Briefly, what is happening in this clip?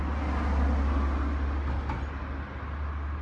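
Steady low rumble of street traffic.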